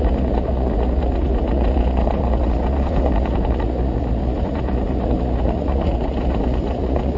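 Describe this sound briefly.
Land Rover Defender 90's engine running steadily at low speed as the vehicle creeps forward.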